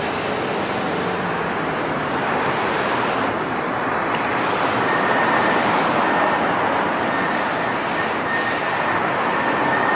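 Two coupled Alstom Citadis Dualis tram-trains passing, a steady rolling noise of wheels on rail that grows louder about halfway through as the train draws nearest.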